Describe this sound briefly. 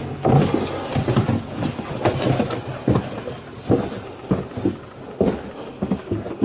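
Footsteps going down a steep wooden companionway stair, irregular knocks and clicks of shoes on the treads with some rustle.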